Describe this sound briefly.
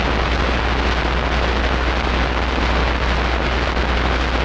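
Steady hiss over a constant low hum, with scattered faint clicks. No band or crowd is heard: this is the bare noise floor of a silent home-movie film transfer.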